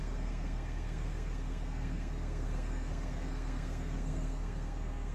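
Heavy diesel machinery running steadily: the Volvo EC950E crawler excavator working a bucket load at the rock pile, with the Belaz haul truck idling alongside, making one dense, even drone.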